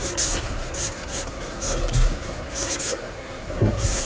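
Felt-tip marker writing on a flip chart pad: a run of short, soft strokes as letters are written on the paper.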